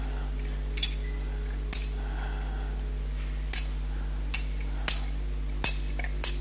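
Sharp clinks and knocks, about seven at uneven intervals, as metal altar vessels are handled on the altar during the preparation of the gifts, over a steady low electrical hum.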